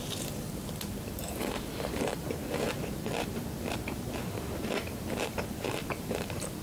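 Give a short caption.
Close-miked biting and chewing of crispy chicharon bulaklak (deep-fried pork mesentery): many sharp, irregular crunches.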